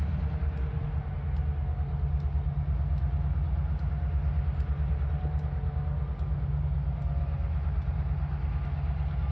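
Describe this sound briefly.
Diesel locomotive running under load as it pulls a cut of freight cars, a steady deep rumble with faint wavering whines above it.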